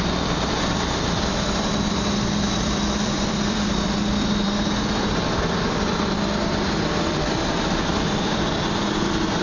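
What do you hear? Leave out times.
Steady, continuous noise of a running asphalt plant's machinery.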